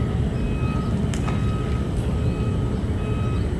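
Vehicle reversing alarm beeping evenly, a single-pitched beep about once a second, over a low rumble.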